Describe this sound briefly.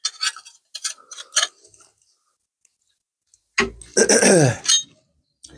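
Sheet-metal repair patch being set into a cast-iron bench vise: light metallic clicks and taps.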